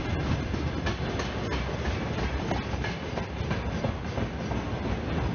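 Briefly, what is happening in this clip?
Freight train of tank wagons rolling past, steel wheels clattering steadily over the rail joints.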